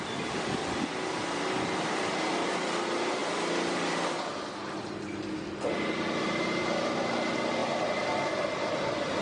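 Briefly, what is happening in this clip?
PDQ Tandem automatic car wash at work: spinning side brushes and water spray beating on a car, over a steady machine hum.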